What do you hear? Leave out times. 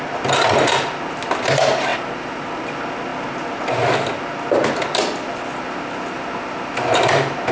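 Singer 4423 Heavy Duty sewing machine stitching a hair weft onto a wig cap.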